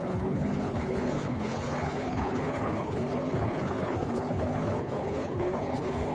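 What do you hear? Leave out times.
Drift car sliding sideways at full throttle, its engine note rising and falling in pitch over and over, with tyres squealing.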